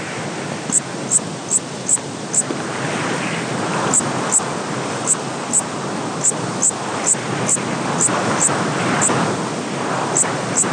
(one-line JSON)
{"title": "Kotayk, Arménie - Wind in the tall grass", "date": "2018-09-05 11:00:00", "description": "Into a volcanoes mountains landscape, wind is powerfully blowing into the tall grass. A small locust is singing.", "latitude": "40.32", "longitude": "44.91", "altitude": "2982", "timezone": "Asia/Yerevan"}